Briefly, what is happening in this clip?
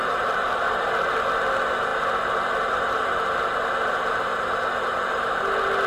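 CB radio receiver hissing with steady band static, with no one transmitting.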